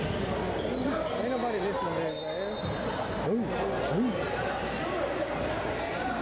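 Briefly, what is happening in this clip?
Basketball game sound in an echoing gym: a ball bouncing on the hardwood court amid the indistinct talk and calls of players and spectators.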